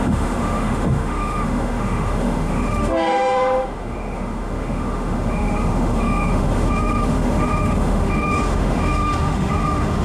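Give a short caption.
BNSF diesel locomotive's multi-chime air horn sounding for a grade crossing.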